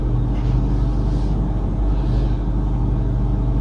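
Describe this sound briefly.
A steady low hum that holds one pitch with its overtones, with a few faint soft rustles of yarn being handled.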